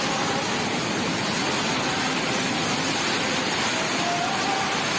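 Heavy rain pouring down in a steady, dense rush that holds at one level, with a faint wavering tone underneath.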